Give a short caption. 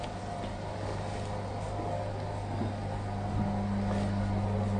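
Electric commuter train.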